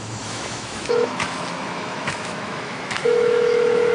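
Telephone ringback tone heard through a handset. A short beep comes about a second in, then one steady tone lasting about a second near the end, over a few faint clicks.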